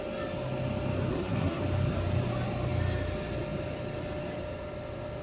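Steady hum and thin whine of an inverter welding machine running idle with no arc struck, with a low rumble swelling about two to three seconds in.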